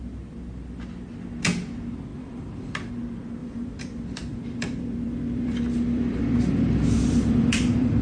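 Sharp clicks and taps of connectors and cables being handled inside an opened LED TV while checking for a bad connection, the loudest a little under one and a half seconds in, over a steady low hum; a brief rustle shortly before the end.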